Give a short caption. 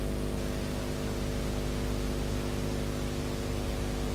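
Steady electrical hum with hiss: the noise floor of a silent film's transfer, with no sound from the pictured scenes.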